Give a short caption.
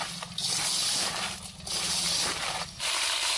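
Small crabs coated in spice paste being mixed by hand in a steel bowl, rattling in short bursts.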